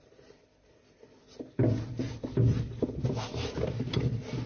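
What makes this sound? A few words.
hammer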